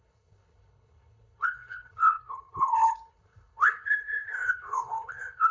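Congo African grey parrot whistling: two short phrases of gliding whistled notes, the first starting about one and a half seconds in and stepping down in pitch, the second rising, holding and then falling.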